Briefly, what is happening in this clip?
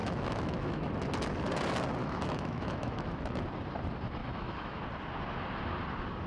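Explosives implosion of a 32-story post-tensioned hotel tower: a deep, continuous rumble of the collapse.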